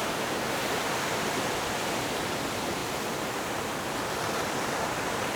Big waves, sound of the waves
Zoom H4n+Rode NT4(soundmap 20120711-11 )
New Taipei City, Taiwan, 11 July 2012, 06:03